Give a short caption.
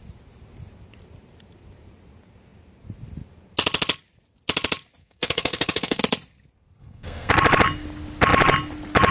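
Tiberius Arms T15 paintball marker firing First Strike rounds in full auto.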